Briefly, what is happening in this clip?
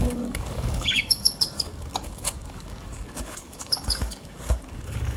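A flock of budgerigars at a seed dish: a few short high chirps now and then, wing flutters, and many small sharp clicks as they peck at the seed.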